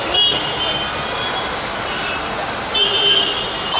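Street traffic with short, high-pitched vehicle horn blasts: a loud one about half a second in and another around three seconds in, over a steady background of traffic and voices.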